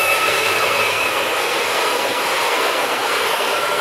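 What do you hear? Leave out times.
Two coupled Pesa Elf 2 electric multiple units approaching on a curve and passing at speed.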